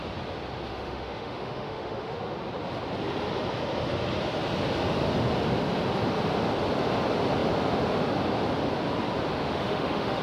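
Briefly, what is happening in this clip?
Ocean surf washing on a beach, mixed with wind buffeting the microphone.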